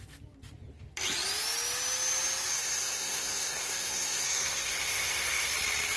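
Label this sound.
angle grinder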